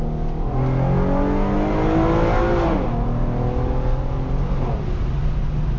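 Infiniti Q50 with a muffler-deleted exhaust, heard from inside the cabin, accelerating: the engine note rises for about two seconds, drops suddenly as the driver shifts or lifts, then settles into a steady cruise.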